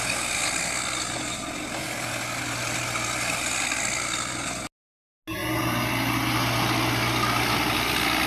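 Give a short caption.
Diesel engine of a Cat backhoe loader running steadily.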